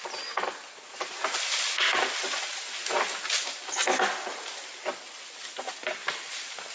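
Red deer stag browsing at an overhead branch and shifting on dry leaf litter: irregular rustling, cracking and snapping of leaves and twigs, loudest twice, about two and four seconds in.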